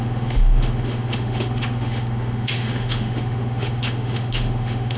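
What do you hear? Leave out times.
Raw red bell pepper being chewed, a run of crisp crunching clicks, over a steady low electrical hum.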